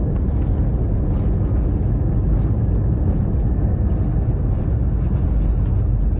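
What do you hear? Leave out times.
Airbus A320 cabin noise on final approach, a steady rumble with a low hum.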